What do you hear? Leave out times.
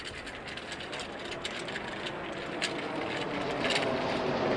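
Boeing 767 jet engines at takeoff power, a distant rushing roar that swells steadily louder as the airliner lifts off and climbs.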